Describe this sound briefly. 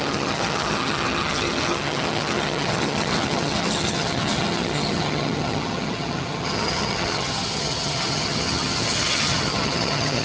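City buses running through a terminal, with engine and road noise throughout.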